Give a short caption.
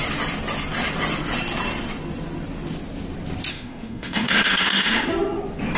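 Wire whisk beating a mixture in a bowl.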